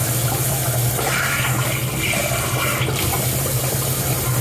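Tap water running into a bathroom washbasin, with uneven splashing about a second to three seconds in as a child scoops it onto his face.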